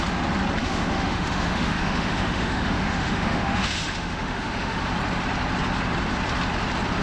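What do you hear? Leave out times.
Drum concrete mixer running steadily, its drum churning gravel, sand and cement into concrete, with scattered sharp knocks and clatters of stones and tools.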